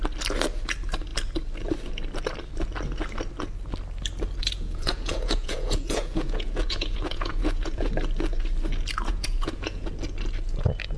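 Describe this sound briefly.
Close-miked chewing and biting of soy-marinated raw shrimp: a dense, irregular run of wet mouth clicks, smacks and crunches, over a steady low hum.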